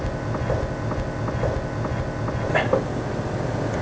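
Tesla Cybertruck's air suspension compressor running faintly as it fully inflates the air springs to lift the truck into extract mode, a low steady hum with a light regular ticking. This is normal operation.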